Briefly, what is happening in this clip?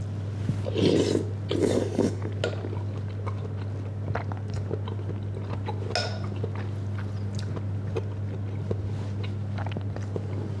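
A person eating soup from a ceramic soup spoon: quiet sips and chewing in a few short bursts.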